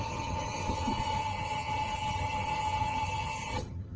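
Electric fuel pump of a homemade injector test bench running with a steady buzzing whine, pressurizing the fuel rail for an injector leak test; it cuts off suddenly near the end.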